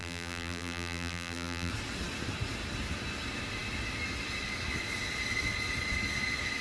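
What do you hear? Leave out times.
Electric train noise.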